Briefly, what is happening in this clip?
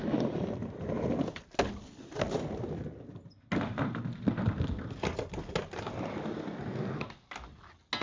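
Skateboards riding a wooden mini ramp: urethane wheels rolling across the plywood transitions, broken by many sharp clacks and knocks as boards and trucks strike the coping and the ramp.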